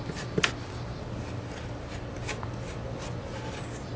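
Small trowel scraping and tapping against a styrofoam surface as lightweight spackle is spread on it: scattered soft scrapes and short clicks, one louder about half a second in, over a steady low hum.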